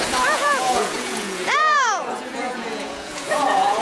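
Water splashing and sloshing as people move about in a swimming pool, with voices calling out over it. The loudest sound is a single high call that rises and falls, about two seconds in, after two shorter calls near the start.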